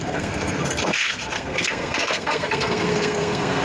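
Steel valve springs, retainers and keepers clinking as they are handled and set onto a diesel cylinder head: a few short, sharp metallic clicks about one to two and a half seconds in, over steady workshop background.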